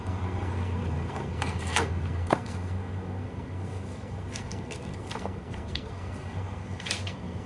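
Cardboard packaging and paper of a Bluetooth speaker being handled during unboxing: a few brief, scattered rustles and clicks over a low steady hum.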